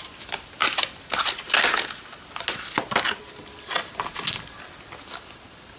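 A deck of oracle cards being shuffled by hand: a quick series of short papery rustles and slaps, loudest about one and a half seconds in. The handling grows quieter as the cards are laid down and picked up.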